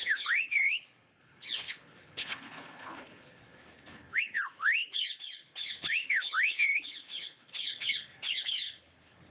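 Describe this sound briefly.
Indian ringneck parakeet screeching in repeated harsh bouts.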